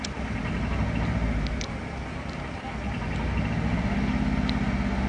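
Low, steady rumble of an engine running. It swells about a second in and again for a few seconds near the end, with a few faint sharp clicks scattered through it.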